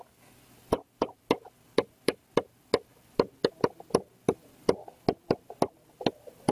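Stylus tapping sharply against a writing tablet as figures are handwritten, an uneven run of clicks at about three to four a second.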